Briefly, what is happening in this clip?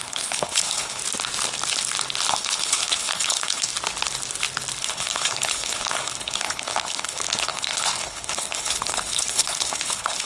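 Packaging around a brush being crinkled and handled: a continuous run of dense, irregular crackles.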